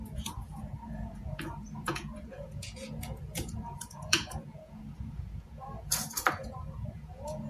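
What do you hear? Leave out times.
Scattered small clicks and taps of hands prying and handling parts inside an opened iPad 2 as the loudspeaker assembly is worked loose.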